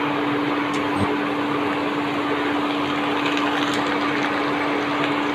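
Steady mechanical hum: one constant tone over an even hiss, with a few faint ticks.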